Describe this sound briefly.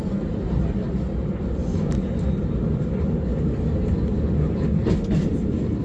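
Seoul Subway Line 1 electric commuter train running, heard from inside the car: a steady low rumble of wheels on rails with a few faint clicks.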